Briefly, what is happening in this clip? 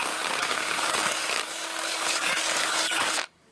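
Electric drill spinning a bit at high speed through a part's hole, opening it out to give clearance on a smooth rod.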